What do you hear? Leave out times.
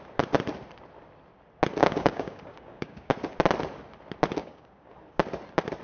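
Professional fireworks display: aerial shells up to 4 inches bursting one after another with sharp bangs.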